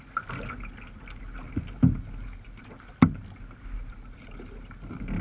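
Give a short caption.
Choppy sea water splashing and slapping irregularly against a sea kayak's hull as it moves, with sharper knocks now and then.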